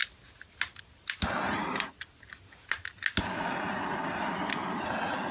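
Handheld butane torch being lit: a run of sharp ignition clicks, the flame catching briefly about a second in and going out, then lighting for good after about three and a half seconds and burning with a steady hiss.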